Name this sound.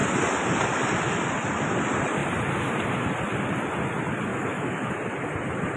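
ocean waves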